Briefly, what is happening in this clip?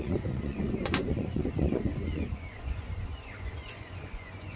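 Eating oysters at a table.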